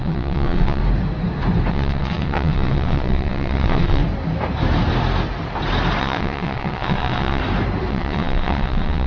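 Passenger train rolling slowly past at very close range, a steady low rumble of engine and wheels. Bursts of hiss come about four to eight seconds in. The rumble falls away just before the end as the last car passes.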